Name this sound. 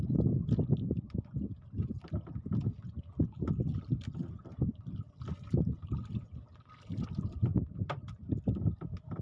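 water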